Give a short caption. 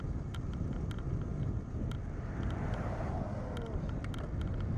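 Steady rush of wind and tyre noise from a road bicycle riding at speed on asphalt, picked up by a bike-mounted action camera, with frequent small ticks throughout.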